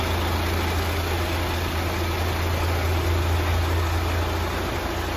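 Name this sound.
truck engine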